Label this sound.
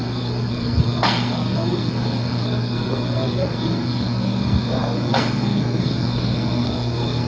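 cricket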